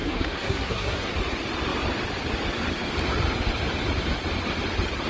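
Steady wind buffeting the microphone, with a continuous hiss of surf on a beach.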